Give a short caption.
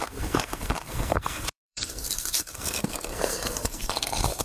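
Close-miked crunching and chewing of ice frozen with basil seeds.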